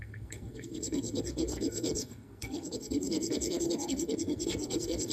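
A hematite stone scraped hard and fast back and forth against the rim of white ceramic, a streak test, in quick gritty strokes of about ten a second, with a short break about two seconds in.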